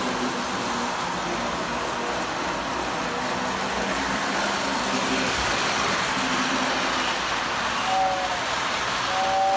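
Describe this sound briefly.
Postwar Lionel #2055 O-gauge steam locomotive and its train running on three-rail track, freshly cleaned and oiled: a steady rattle and hum of motor and wheels.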